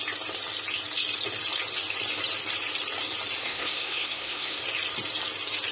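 Sliced onions sizzling steadily in hot oil in a pressure cooker.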